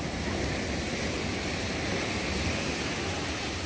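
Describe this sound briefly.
Steady beach ambience: surf breaking and washing up the shore, with wind rumbling on the microphone.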